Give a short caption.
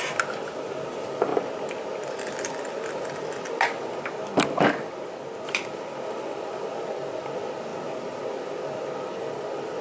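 Plastic paint bottles and cups being handled and set down on a tabletop.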